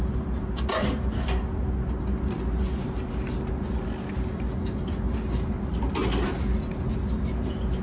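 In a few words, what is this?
cordless drill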